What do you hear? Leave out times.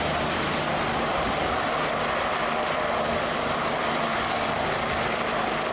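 Turbine helicopter running on the ground with its rotor turning, a steady high whine over the rotor noise.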